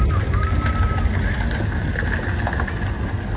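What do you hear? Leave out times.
Outdoor ambience.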